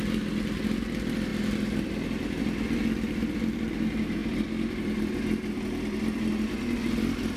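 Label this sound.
motorcycle engine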